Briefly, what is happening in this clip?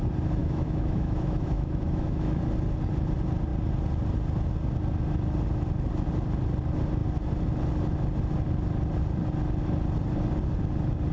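Kawasaki Vulcan 1600 Mean Streak's V-twin engine running at freeway cruising speed, with wind and road rush.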